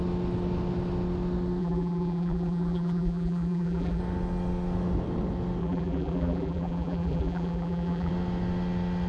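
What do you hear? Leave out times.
Mercury 30 hp two-stroke outboard motor running steadily at constant speed, with wind and water rushing past.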